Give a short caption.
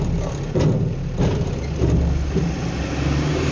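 Heil Rapid Rail side-loading garbage truck heard from inside its hopper: the truck's engine running steadily, with frequent sharp clanks and rattles and a few brief high squeaks.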